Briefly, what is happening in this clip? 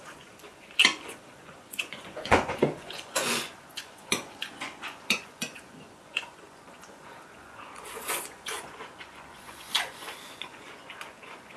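Metal chopsticks clicking and scraping against a ceramic plate at irregular intervals, mixed with close-up chewing of crunchy fried sweet-and-sour pork.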